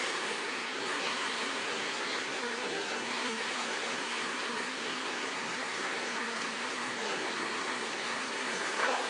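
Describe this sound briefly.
Freight train of loaded container flatcars rolling steadily past, its wheels rumbling and rattling on the rails.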